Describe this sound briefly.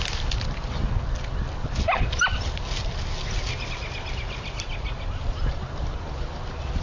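Young beagle hounds barking while working a scent.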